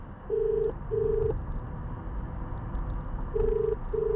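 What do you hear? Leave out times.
Telephone ringback tone of an outgoing call ringing out, the Australian double ring.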